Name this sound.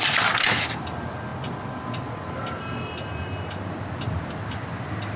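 keyboard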